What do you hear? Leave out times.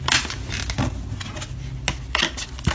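Hands handling an open steelbook case with clear plastic disc trays and discs.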